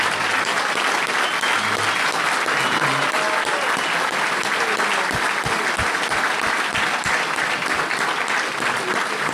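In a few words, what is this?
applause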